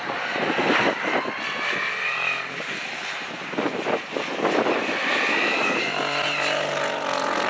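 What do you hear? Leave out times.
Mega truck's diesel engine revving and running as it drives through mud, its pitch rising and falling.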